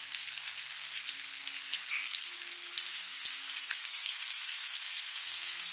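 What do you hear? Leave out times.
Steady rain falling, an even hiss with many scattered sharp ticks of individual drops.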